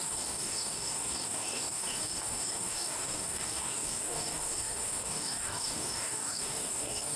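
Insect chorus in the bush: a steady high-pitched drone with a chirp repeating about four times a second, and a few faint chirps lower down near the end.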